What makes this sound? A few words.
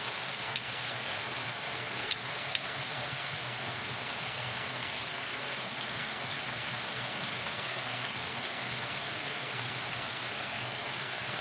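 flint and steel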